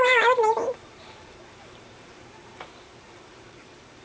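A woman's brief, high, warbling vocal note with a wobbling pitch, under a second long. A faint click follows about three seconds in.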